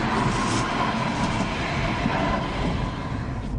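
Tram running past in city traffic: a steady rushing rumble with a faint hum. The hiss falls away just before the end.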